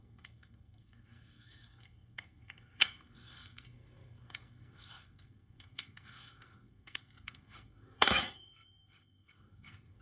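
Metal clicks, clinks and short scrapes as a flat steel plate and loose parts are worked against the brass cylinder head of a piston-pump car-wash sprayer being taken apart. Late on there is one loud ringing metal clank.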